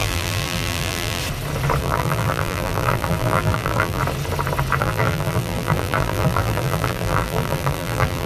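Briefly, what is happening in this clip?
Pot of fish cake soup with radish and green onion boiling, bubbles popping steadily.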